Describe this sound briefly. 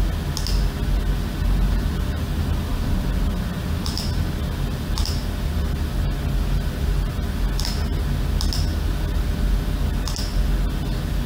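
Computer mouse clicks, about eight sharp single clicks spaced irregularly, over a faint steady low hum.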